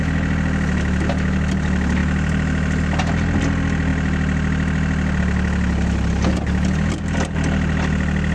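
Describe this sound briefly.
Hitachi EX30 mini excavator's diesel engine running steadily as it works, with scattered light clicks and scrapes as the bucket rakes through dry grass and brush.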